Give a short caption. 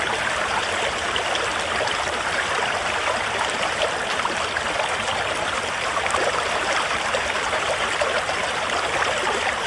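The American River's shallow rapids rushing over boulders and rocks: a steady, even sound of fast white water.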